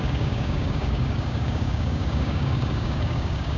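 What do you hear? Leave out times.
Vintage motorcycle engine running steadily under way, heard from the rider's own seat, with a strong low rumble and the other bikes of the group riding ahead.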